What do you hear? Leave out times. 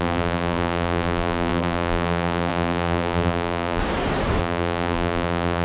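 Small waterfall: water pouring and splashing onto rock in a steady, even rush.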